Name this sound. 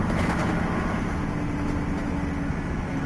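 bus engine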